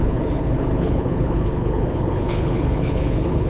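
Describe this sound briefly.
Scania N230UD double-decker bus's five-cylinder diesel engine running steadily, heard from the upper deck, with a few brief clicks and short hisses over it.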